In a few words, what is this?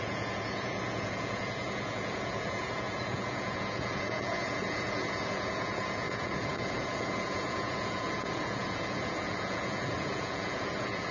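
machinery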